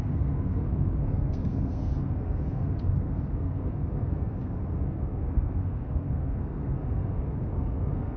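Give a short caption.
Steady low rumble of road and engine noise inside a car's cabin while driving on a highway.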